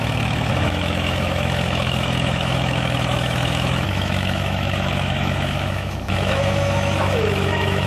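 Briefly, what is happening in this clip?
The small motor of a homemade mini tractor running steadily, its hum changing slightly at a few points.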